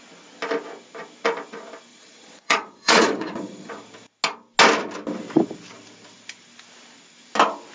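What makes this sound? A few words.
air drill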